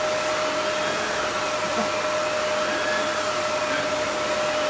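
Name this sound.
vacuum cleaner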